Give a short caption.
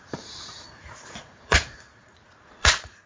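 Axe splitting firewood on a log chopping block.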